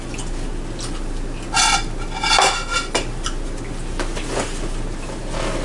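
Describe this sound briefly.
Metal fork clinking and scraping on ceramic plates, a few scattered clinks.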